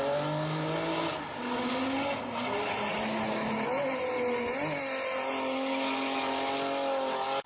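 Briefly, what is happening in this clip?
Drift cars sliding on the skid pad: engines revving up and down in pitch as the throttle is worked, with tyres squealing and skidding. The sound changes abruptly a few times.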